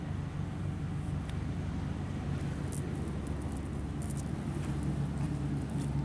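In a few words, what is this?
cast net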